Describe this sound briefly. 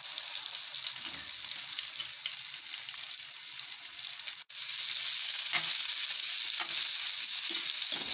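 Masala-stuffed green chillies sizzling in hot oil in a metal frying pan, with a spatula scraping and turning them.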